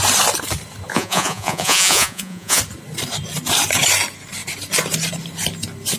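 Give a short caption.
Packaging being handled: a cardboard box opened and foil condom wrappers and paper pouches pulled out and shuffled, crinkling and rustling in irregular bursts.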